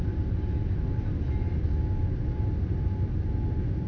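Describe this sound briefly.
Steady airliner cabin noise: an even rumble of engines and airflow with a thin steady whine running through it.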